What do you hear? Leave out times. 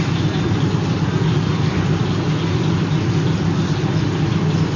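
A steady low rumble of background noise with no distinct events, the kind of din that traffic or a gas burner makes.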